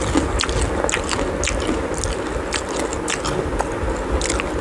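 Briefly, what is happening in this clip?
Close-miked chewing and wet mouth sounds of someone eating puri and rice by hand, with many small clicks and a few sharper smacking or slurping sounds.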